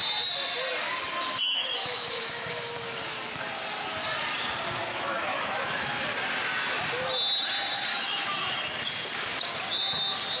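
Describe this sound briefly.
Busy sports-hall ambience: many voices talking and calling, with volleyballs being hit and bouncing on the courts and short high squeaks now and then, all echoing in the large hall.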